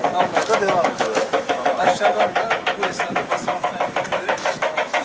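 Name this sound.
crowd chatter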